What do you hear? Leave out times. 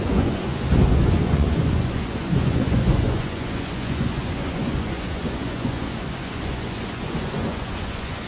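Thunderstorm: steady heavy rain with rolling thunder.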